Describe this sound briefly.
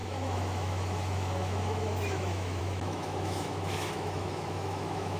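Steady low electrical hum of workshop machinery, with a few sharp clicks and taps as a thin stainless steel sheet is handled on the floor.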